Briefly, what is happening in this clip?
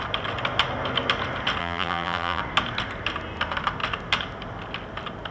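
Typing on a computer keyboard.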